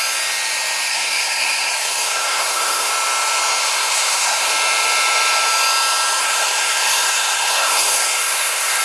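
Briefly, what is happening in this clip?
Hot-air heat gun blowing steadily with a steady whine, heating a tight electric scooter tire so it can be worked onto the rim.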